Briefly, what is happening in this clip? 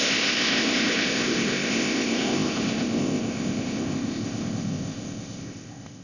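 Model jet's 80-newton Swiwin kerosene turbine running, a steady rush with a high whine on top.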